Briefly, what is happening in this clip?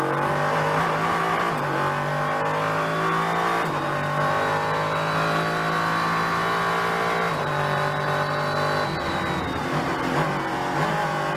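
Ligier JS P320 LMP3 prototype's Nissan V8, heard from inside the cockpit, pulling hard through the gears with stepped upshifts.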